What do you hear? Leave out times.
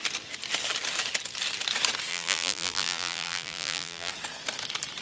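Charred, brittle banana leaves crackling and tearing as hands peel open a fire-roasted leaf-wrapped parcel, a dense run of small crinkles and snaps.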